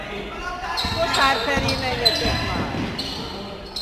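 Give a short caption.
Basketball being dribbled and bounced on a sports hall floor during a game, with players' shouts echoing in the hall.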